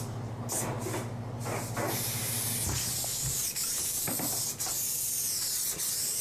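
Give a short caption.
Aerosol spray paint can hissing in on-and-off bursts of varying length as paint is sprayed onto a wall in sweeping strokes.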